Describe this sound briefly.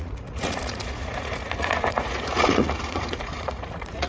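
Blue trolley floor jack being pumped up under the car's sill: irregular clicks and a few louder metallic knocks from the jack and its handle, with gravel crunching under it.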